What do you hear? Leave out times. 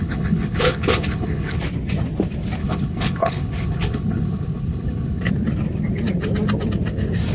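Scattered clicks and knocks of chainsaw engine and housing parts being handled and fitted together by hand.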